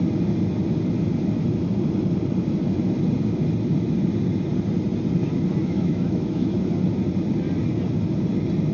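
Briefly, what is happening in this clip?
Steady, even rush of engine and airflow noise inside the cabin of a Boeing 737-700 airliner, mostly low in pitch and unchanging throughout.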